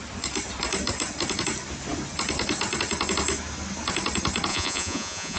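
Computer keyboard typing, faint, in several short bursts of rapid key clicks.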